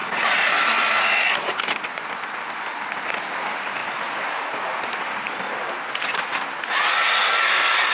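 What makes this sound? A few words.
heat gun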